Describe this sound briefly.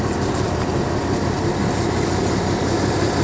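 Steady low rumble of a vehicle driving slowly, heard from inside the cab.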